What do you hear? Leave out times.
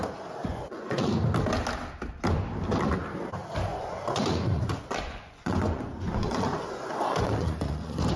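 Skateboards rolling on wooden ramps and a ledge box: a low wheel rumble broken by many sharp clacks and slaps of boards hitting and landing.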